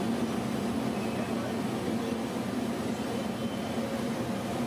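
Steady rumbling noise with a low hum, unchanging in level, with faint voices beneath it.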